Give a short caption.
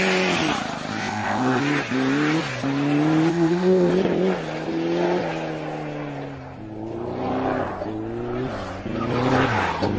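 Go-kart fitted with a 500 hp 2.0-litre turbocharged car engine, running at high revs and shifting up, its pitch climbing and dropping with each gear.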